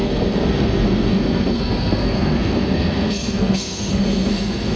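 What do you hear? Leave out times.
Freight train rolling at speed, heard from on board: a loud, steady rumble of steel wheels on rail.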